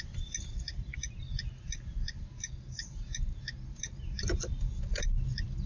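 A car's turn-signal indicator ticking steadily, about three clicks a second, over a low rumble of road noise inside the moving car. Two brief louder sounds come near the end.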